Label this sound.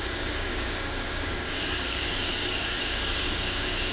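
background noise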